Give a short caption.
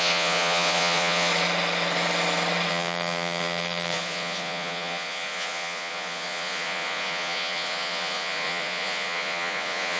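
Two Massey Ferguson four-wheel-drive tractors, a 5200 and a 4880, with their diesel engines running hard under heavy load while pulling a 20-bottom plow.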